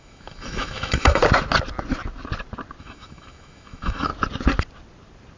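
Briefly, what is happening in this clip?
Indistinct, muffled voice heard in several irregular bursts with pauses between.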